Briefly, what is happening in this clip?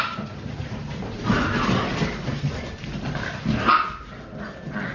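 Siberian huskies barking and yipping in short calls.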